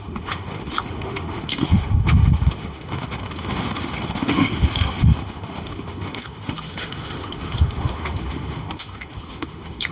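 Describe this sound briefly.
Close-miked wet chewing and mouth smacking of mouthfuls of chicken curry and khichuri, with irregular sharp clicks and a few louder low thumps, and wet squelching of fingers gathering rice and gravy on the plate.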